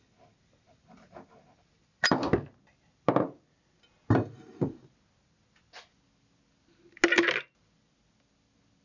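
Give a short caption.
Suspension fork parts being handled on a workbench: about six short, loud scrapes and knocks, spread irregularly.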